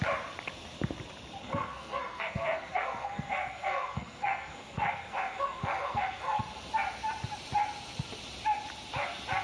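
Dog barking repeatedly in a quick, uneven string of short barks.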